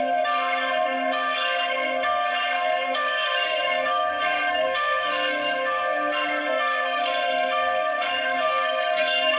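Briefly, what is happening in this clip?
Full peal (plenum) of the Godensholt chapel's church bells, all bells swinging together in a freestanding wooden bell tower. The strokes overlap in a steady, continuous stream of ringing.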